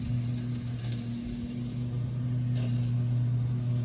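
Riding lawn mower engine running steadily while mowing, a constant low hum with a fainter higher tone above it.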